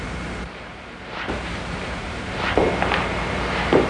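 Steady low hum and hiss of room tone, with a few faint soft knocks or rustles in the second half.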